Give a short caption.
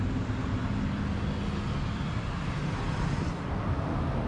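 Steady low hum of motor vehicle engines and road traffic, unbroken and even in level.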